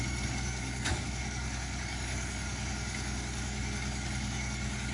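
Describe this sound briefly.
Mack MR garbage truck engine idling steadily while the McNeilus rear loader's hydraulic packer cycles.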